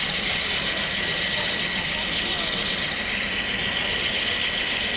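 A steady engine-like running drone with a constant high whine, over a murmur of voices.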